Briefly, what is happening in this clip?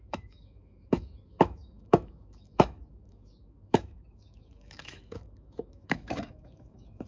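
Axe blade chopping into a short log on a wooden chopping stump.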